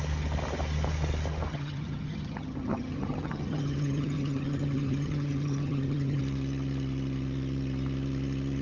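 Ford XR Falcon ute's engine running as the ute drives along. Its note shifts about one and a half to two and a half seconds in, then holds steady.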